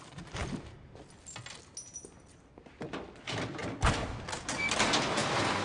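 A sharp metal clunk about four seconds in, then a truck's cargo door sliding open with a rush of rattling noise lasting about two seconds.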